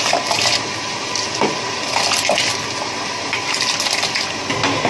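Washed gobindobhog rice being poured from a steel bowl into a pot of hot dal water: scattered soft clicks and patters of grains dropping in, with the hand scraping them off the bowl.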